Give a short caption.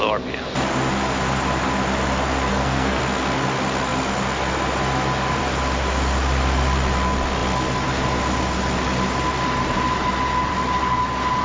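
Four Allison 501 turboprop engines of the Aero Spacelines Super Guppy Turbine running on the ground: a steady high turbine whine over a propeller drone.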